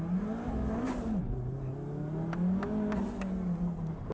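Kimera EVO37's turbocharged and supercharged four-cylinder engine accelerating hard. The revs climb, drop sharply about one and a half seconds in at a gear change, then climb again and hold, with a few sharp clicks along the way.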